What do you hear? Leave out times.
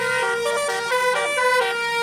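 Tour bus's telolet "basuri" multi-tone horn playing a fast, rhythmic tune of many short tooted notes, without a break.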